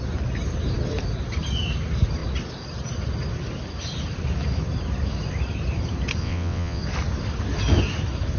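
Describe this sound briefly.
Steady outdoor garden ambience: insects trilling continuously over a low background rumble, with a few short bird chirps and a couple of faint sharp clicks.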